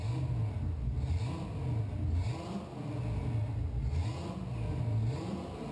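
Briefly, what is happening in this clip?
Chevy small-block V8 running and being revved in repeated throttle blips.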